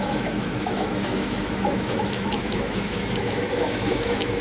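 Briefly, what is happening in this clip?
Steady running and trickling water from a reef aquarium's circulation, over a steady low hum, with faint small drips and clicks.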